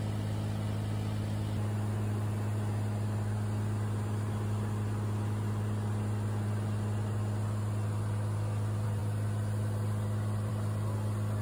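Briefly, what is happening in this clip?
Cessna 182's piston engine and propeller droning steadily in cruise, heard inside the cabin as a deep, even hum.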